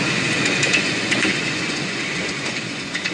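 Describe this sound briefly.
Miniature steam train running away into the distance, its wheels clicking irregularly over the rail joints.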